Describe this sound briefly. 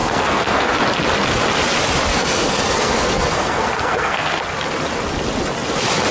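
Choppy sea and wind.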